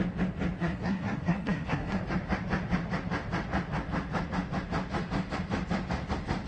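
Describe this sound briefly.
DR class 41 two-cylinder steam locomotive 41 1144 working an empty freight train: its exhaust beats in a fast, even rhythm of chuffs over a steady hiss of steam, growing louder as it draws nearer.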